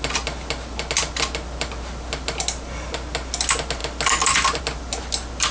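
Computer keyboard keys tapped in irregular short runs of clicks, with the busiest flurry about four seconds in. Underneath runs a low, steady fan hum.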